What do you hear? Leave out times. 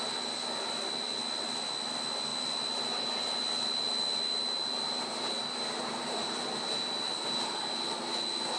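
Monolayer blown film extrusion line running: a steady machine noise with a constant high-pitched whine over it and a low hum.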